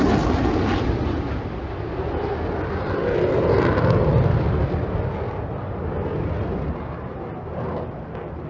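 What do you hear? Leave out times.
Airbus A380 jet engines at takeoff power as the four-engined airliner lifts off and climbs.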